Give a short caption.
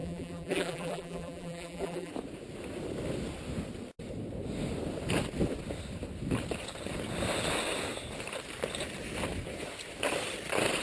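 Skis scraping and hissing over wind-crusted snow under a steady rumble of wind on the microphone.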